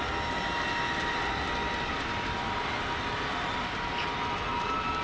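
Steady background rumble and hiss of distant traffic, with a faint steady hum held through it.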